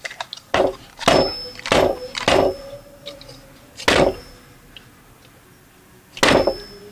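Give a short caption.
Metal body of a Bolex H16 Reflex cine camera being struck, about seven sharp knocks at irregular intervals, several leaving a short metallic ring. The knocks jar the movement plate loose from the sealing mastic that holds it in the body.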